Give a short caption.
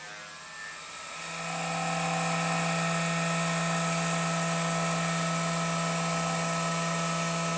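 Water-cooled grinding spindle of a stone-working machine running steadily on a marble panel, with a strong hum and a high whine.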